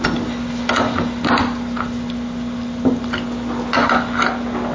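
Scattered metallic clicks and taps of a combination wrench on the brake arm pinch bolt of a Honda CB450 rear brake panel as the bolt is tightened, irregularly spaced, with the loudest tap about one and a half seconds in.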